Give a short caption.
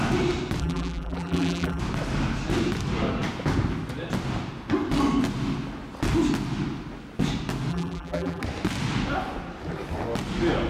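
Gloved punches repeatedly striking handheld strike shields, a run of dull thuds at an uneven pace, with people talking in the background.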